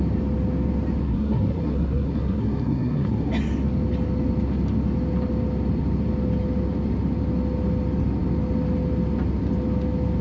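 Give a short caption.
Airliner cabin noise from a passenger seat.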